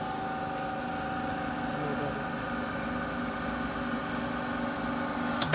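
Electric hydraulic power pack of a rebar-coupler crimping press running: a steady motor-and-pump hum made of several held tones, with a sharp click near the end.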